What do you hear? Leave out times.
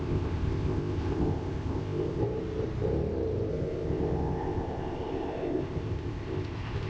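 Tuk-tuk's small engine running loudly beneath the open passenger cabin.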